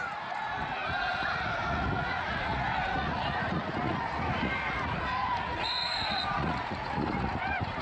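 Football crowd cheering and shouting as a play unfolds, many voices at once. A referee's whistle blows once, briefly, about six seconds in, ending the play.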